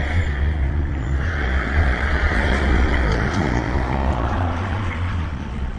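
A car passing on the street: engine rumble and tyre noise swell to a peak about two to three seconds in, then fade away.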